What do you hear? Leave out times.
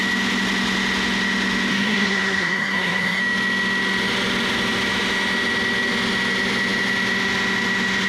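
Steady running of construction-site machinery: an engine-like hum with a constant high whine over it.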